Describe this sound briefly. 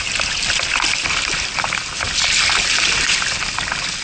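Choppy waves splashing and slapping against an aluminium canoe paddled through rough water, with many sharp splashes over a steady hiss of water.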